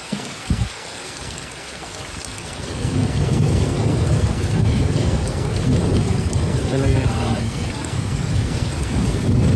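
Steady rain falling on a wet road. About three seconds in, a low rumble of thunder sets in, grows loudest near the end, then drops away abruptly.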